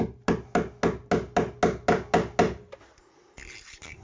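A hammer driving cable staples into a wooden ceiling joist to fasten electrical cable: about ten quick, even strikes, about four a second, each with a short ring. A brief scraping sound follows near the end.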